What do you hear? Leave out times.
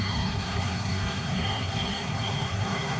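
1325 CNC wood router's spindle running at a steady whine while it carves a round wooden blank turning on the rotary axis, with a constant hum and cutting noise underneath.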